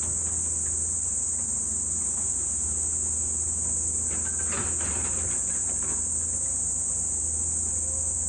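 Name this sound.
insects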